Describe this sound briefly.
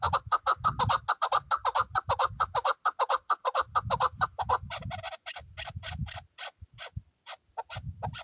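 Caged chukar partridge calling.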